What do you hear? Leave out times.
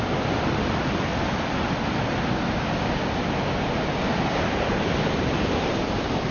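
Pacific Ocean surf breaking on a sandy beach: a steady wash of waves that swells and eases slowly.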